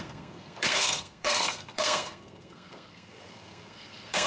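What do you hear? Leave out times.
Red Mountain No. 8 cast iron skillet being banged down onto an already broken glass cooktop: sharp blows with a brief metallic ring, cracking and clattering the loose glass pieces.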